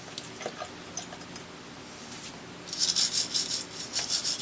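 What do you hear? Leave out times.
Toothbrush bristles scrubbing alcohol-wetted solder joints on a circuit board to clean off solder flux.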